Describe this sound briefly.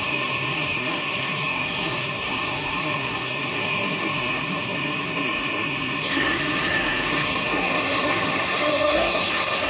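YN1325 pneumatic three-head CNC router running a job on a wooden board, a steady mechanical hum and hiss with a constant tone.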